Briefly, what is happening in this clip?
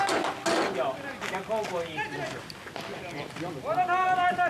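Ballplayers shouting and calling out across the field in long, drawn-out calls.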